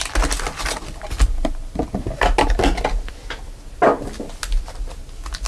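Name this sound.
foil wrapper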